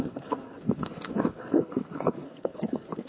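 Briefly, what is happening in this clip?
Mountain bike rolling down a snowy, rocky trail: tyres crunching through snow and the bike rattling over rocks in irregular clicks and knocks, a few of them sharper jolts.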